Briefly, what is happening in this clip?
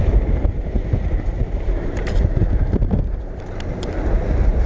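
Vehicle driving fast over a rough dirt track, heard from inside the cab: a steady low rumble of engine and tyres.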